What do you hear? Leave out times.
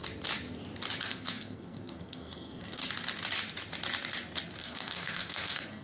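A plastic 3x3 Rubik's cube being turned by hand: irregular flurries of clicks and clacks as its layers are twisted.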